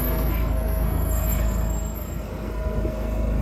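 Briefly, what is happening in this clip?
A heavy lorry on the move.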